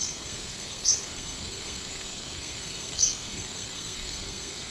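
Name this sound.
chirping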